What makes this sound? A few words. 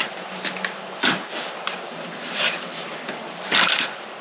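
drainage pipe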